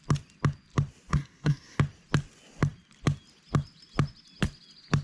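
A stick of wood used as a mallet, knocking a wooden stake into the ground to set it firm as a snare trigger's base. About fifteen sharp wooden blows land at a steady pace of roughly three a second, spacing out slightly near the end.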